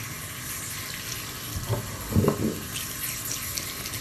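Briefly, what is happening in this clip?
A soap-soaked sponge squished and squeezed in a foamy sink, with wet squelches and popping suds.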